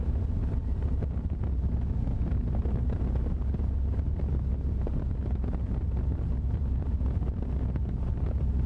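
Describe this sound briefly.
Ercoupe's four-cylinder piston engine and propeller droning steadily in cruise flight, heard from inside the small cockpit with wind rushing over the microphone.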